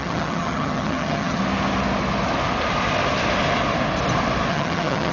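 Street traffic noise: a motor vehicle passing with a steady engine hum over a broad road rumble that swells over the first couple of seconds.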